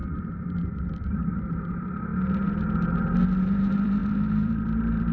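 Car driving, heard from inside: a steady engine hum with road noise. About two seconds in it gets louder and the engine note rises slowly as the car accelerates.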